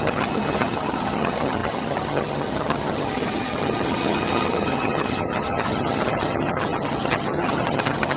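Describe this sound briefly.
Small go-kart engine running steadily while driving along a street, with wind buffeting the microphone and tyre and road noise.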